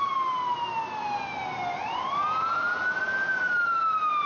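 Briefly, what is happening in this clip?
Emergency vehicle siren in a slow wail.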